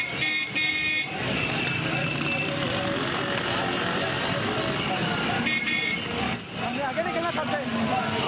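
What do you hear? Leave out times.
Busy street traffic of motorcycles and cars, with vehicle horns honking in several clusters of short blasts over a steady bed of engine noise and people's voices.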